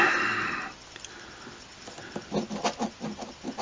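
Coin scraping the latex coating off a scratch-off lottery ticket in short, irregular strokes, starting about two and a half seconds in after a brief hush.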